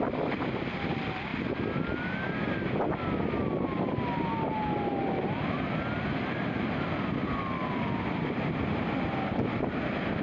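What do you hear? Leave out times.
Heavy shore-break surf breaking and washing up over the sand. A siren wails slowly up and down in the background.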